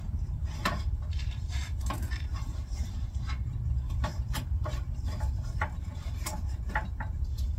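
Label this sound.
hand tools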